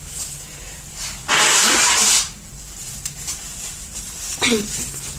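A woman's brief coughing fit about one and a half seconds in: a harsh burst of three quick coughs lasting under a second, from an illness she is not yet fully over.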